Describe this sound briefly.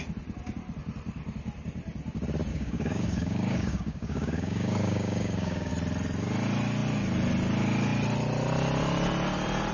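Sport motorcycle engine pulling away and accelerating up through the gears, its pitch climbing with each gear and dropping at each shift.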